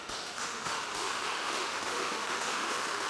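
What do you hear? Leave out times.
Congregation applauding.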